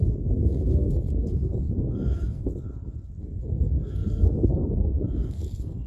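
Low wind rumble on the microphone, with light handling noise from a gloved hand turning a muddy find.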